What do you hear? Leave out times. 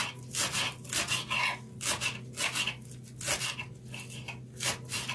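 Kitchen knife slicing green onions into rings on a wooden board.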